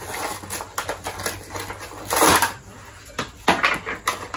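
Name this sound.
packaging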